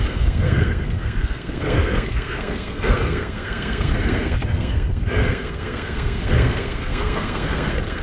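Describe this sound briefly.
Mountain bike descending an enduro stage at speed, heard through an action camera: a continuous rumble of tyres over dirt and rocks, with wind noise on the microphone and frequent irregular knocks and rattles from the bike over rough ground.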